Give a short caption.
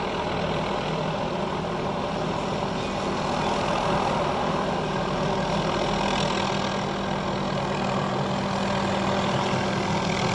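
Helicopter running steadily while it works a suspended aerial tree saw along a power-line corridor, a continuous engine-and-rotor sound with several constant tones that swells briefly a few times.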